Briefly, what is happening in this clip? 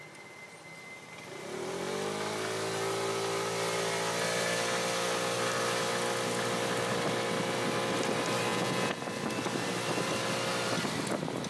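A 50cc four-stroke SYM Symply scooter being ridden, with wind buffeting the mirror-mounted phone's microphone. The wind noise dies down as the scooter slows.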